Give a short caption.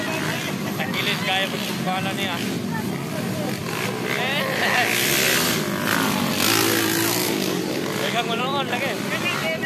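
Small underbone racing motorcycles running on a dirt motocross track, their engines revving up and down, mixed with the constant voices of a crowd of spectators.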